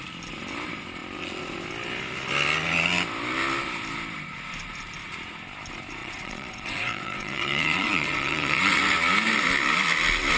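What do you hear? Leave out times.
MX2-class motocross bike engine revving hard and dropping back again and again as the rider works the throttle and shifts through the gears.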